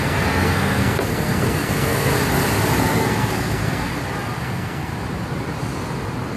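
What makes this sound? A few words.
scooter engine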